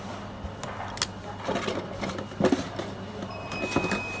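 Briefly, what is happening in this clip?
Handling noise: rustling and clattering as tools are grabbed from a shelf, with a few sharp clicks.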